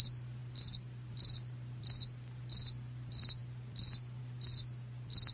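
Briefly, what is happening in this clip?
Cricket chirping.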